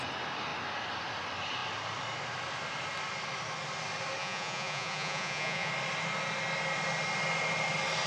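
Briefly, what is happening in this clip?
Airbus A320-family airliner's twin jet engines running at low thrust as it taxis past.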